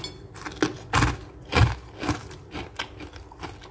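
Crispy fried batter of a banana fritter crunching as it is chewed: a run of irregular crunches about two a second, the loudest about a second and almost two seconds in.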